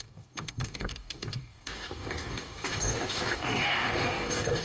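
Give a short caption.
A few faint clicks and a short dead-quiet stretch.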